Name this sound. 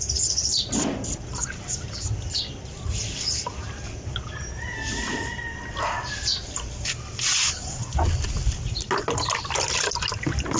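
water splashing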